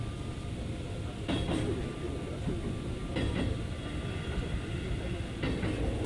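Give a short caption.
Keikyu 2000-series electric train running, heard from inside the car: a steady low rumble of wheels on rail.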